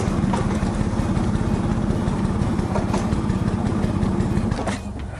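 A motor scooter's small engine idling with a fast, even pulse, dropping in level near the end.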